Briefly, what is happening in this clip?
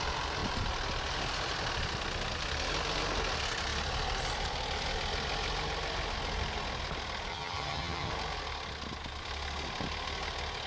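Off-road 4x4 engine running under load as it pushes uphill through deep, untracked snow, its level rising and falling a little with the throttle.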